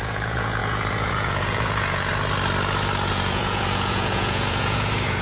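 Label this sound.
tractor engine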